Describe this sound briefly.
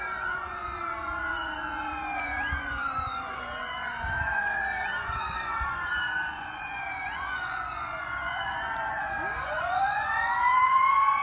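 Several fire engine sirens wailing at once, their rising and falling pitches overlapping and growing louder as the trucks approach.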